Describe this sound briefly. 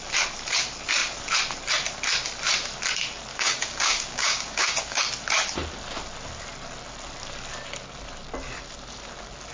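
Chickpea curry simmering and sizzling in a stainless steel pan.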